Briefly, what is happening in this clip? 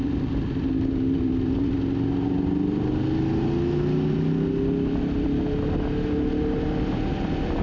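Superbike engine under way, its note slowly rising and falling with the throttle, over a steady low rumble.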